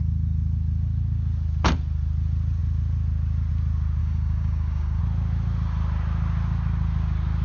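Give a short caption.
Turbocharged 2.0 L 4G63 four-cylinder of a 1996 Mitsubishi Lancer Evolution IV idling steadily through an aftermarket exhaust, with a few light clicks.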